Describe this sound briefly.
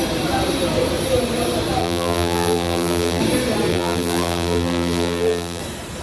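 Jet engines of a Boeing 787 Dreamliner running, a steady high-pitched whine over a rushing noise.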